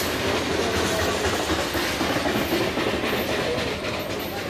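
Wheels of a Norfolk Southern mixed manifest freight train clattering on the rails as the last cars roll away, the clickety-clack slowly fading toward the end.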